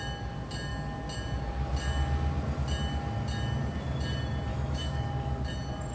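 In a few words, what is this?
train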